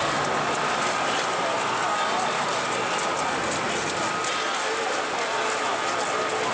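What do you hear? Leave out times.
Large crowd talking and calling out, over a dense, continuous crackle of firecracker strings going off.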